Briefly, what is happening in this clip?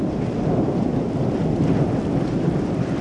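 Thunderstorm: steady rolling thunder under heavy rain, with scattered sharp taps of drops close by.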